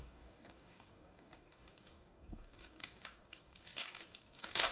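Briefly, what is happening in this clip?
Foil wrappers of basketball trading-card packs crinkling and being torn open.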